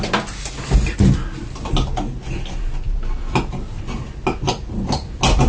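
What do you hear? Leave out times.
Handling noises: a scatter of light clicks and knocks with soft rustling as someone reaches in among pipes and plastic tubing.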